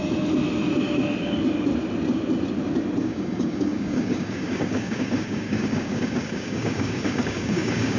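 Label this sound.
freight train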